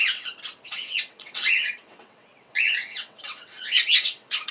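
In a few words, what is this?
budgerigar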